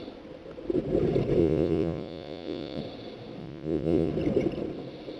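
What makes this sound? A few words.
scuba bubbles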